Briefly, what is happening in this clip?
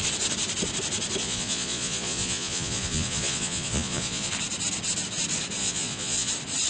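Sandpaper rubbed by hand in quick back-and-forth strokes over the faded painted stripe on a motorhome's side wall, scuffing it ready for repainting.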